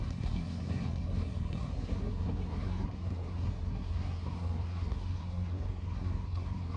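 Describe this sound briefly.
Quad bike (ATV) engines running in the water as the quads wade through a shallow river, the pitch rising and falling a few times with the throttle. Rushing water over the rocks adds a steady hiss underneath.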